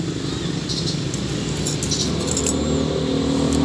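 A motor vehicle's engine running close by, a steady hum whose pitch rises slightly about halfway through, with a few light clicks above it.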